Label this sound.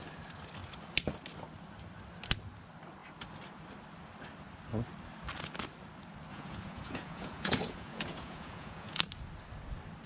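snapping sticks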